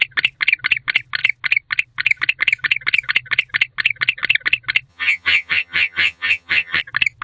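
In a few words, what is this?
barn owl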